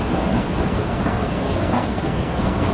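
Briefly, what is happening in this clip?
MBTA Red Line subway train in motion, heard from inside the car: a steady rumble of wheels on rail with a few faint clicks.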